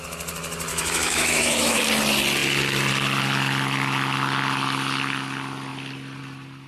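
Helicopter flying past: its engine and rotor hum swells to a peak about two seconds in, drops in pitch as it passes, then fades away.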